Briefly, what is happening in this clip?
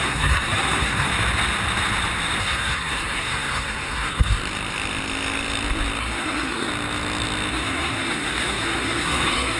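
Off-road motorcycle engine running at speed, heard from on board, with heavy wind rush on the microphone.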